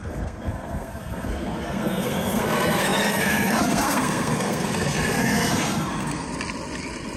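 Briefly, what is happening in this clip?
Brushless electric 6S RC truck driving on loose gravel and dirt.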